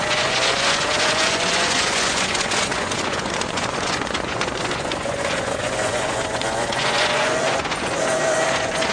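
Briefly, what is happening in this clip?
Onboard sound of a racing kart's 125cc two-stroke TaG engine at racing speed. Its pitch climbs down each straight and falls back for the corners.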